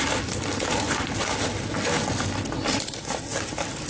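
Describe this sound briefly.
A padded mailer envelope and the wrapping inside it being torn open and crumpled by hand: a long run of crinkling and tearing, with brief pauses.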